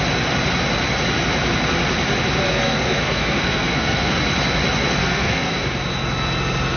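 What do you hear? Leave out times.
Fire-truck engines running steadily, a dense, unbroken drone with a constant high whine over it.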